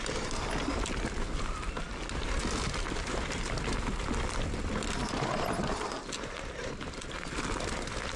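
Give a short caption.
Mountain bike ridden fast down a dirt trail: tyres rolling over dirt and roots.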